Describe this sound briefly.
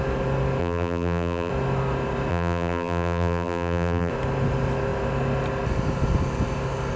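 Steady engine drone with a low, pulsing hum, from machinery running beside the parked aircraft.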